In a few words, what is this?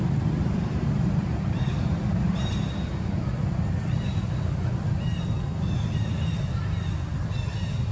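outdoor ambience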